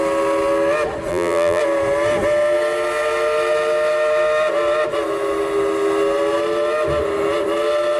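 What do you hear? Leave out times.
Steam locomotive chime whistle on Dollywood Express #70, a former White Pass & Yukon 2-8-2, blown in one long unbroken blast.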